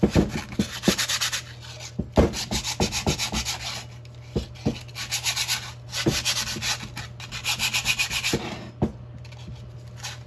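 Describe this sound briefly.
60-grit sandpaper rubbed by hand over the rusty steel shank of a trailer-hitch ball mount, in quick back-and-forth scraping strokes that take off the rust.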